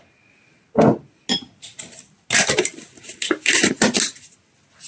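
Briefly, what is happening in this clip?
Metal spoon clinking and scraping against a ceramic bowl while a dollop of a thick white ingredient is spooned onto marinating chicken.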